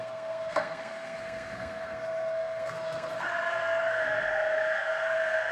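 The 12-volt drive motor of an automatic bandsaw blade sharpener runs a setup cycle with a steady whine, advancing the blade and moving the grinding head. There is a sharp click about half a second in, and a rougher hiss rides over the whine from about three and a half seconds in until just before the end.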